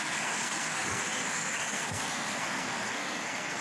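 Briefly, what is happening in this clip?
Steady rushing of a mountain stream.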